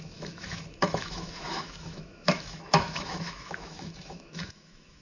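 Wooden spatula stirring chopped onions and peppers frying in oil in a stainless steel pot, with a faint sizzle and a few sharp scrapes of the spatula against the pot's side. It stops about four and a half seconds in.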